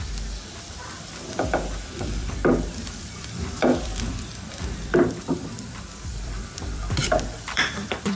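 Spatula stirring in a frying pan over a faint sizzle, knocking and scraping against the pan at irregular intervals of about a second.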